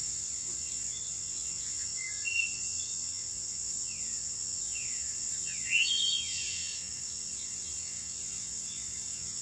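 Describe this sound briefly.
Spring nature ambience: a steady high insect trill with many birds chirping over it in quick downward-sweeping calls, a few of them louder and closer.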